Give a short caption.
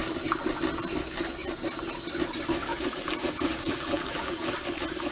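Espresso maker brewing: coffee streaming and sputtering into a glass carafe, with a steady low hum from the machine.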